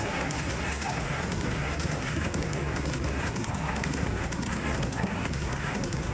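Steady rushing wind and road noise from moving at speed alongside a water-buffalo racing cart on asphalt, with a fast, irregular crackle running through it.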